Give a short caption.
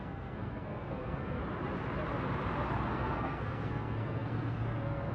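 Road traffic passing on a city street, with a steady babble of many voices.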